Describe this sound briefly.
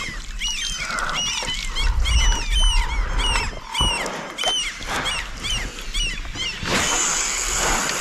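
A flock of birds calling: many short, high, repeated calls overlapping throughout.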